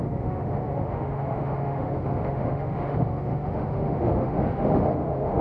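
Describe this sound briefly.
Wind rushing over the microphone of a moving vehicle, over a steady low engine drone as it drives along a mountain road.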